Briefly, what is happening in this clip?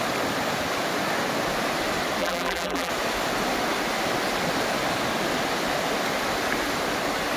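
Sea waves washing onto a sandy beach in a steady surf.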